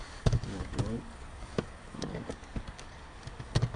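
Computer keyboard being typed on: irregular key clicks, a few of them sharp, at an uneven pace.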